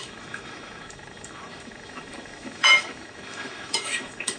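Cutlery clinking against a plate during eating: a few light ticks, and one sharp, ringing clink about three seconds in.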